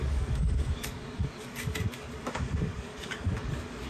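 Hoof knife paring a donkey's hoof: a few short, quiet scrapes and clicks over a faint steady buzz.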